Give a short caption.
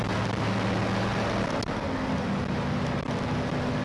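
A vehicle engine running with steady road noise.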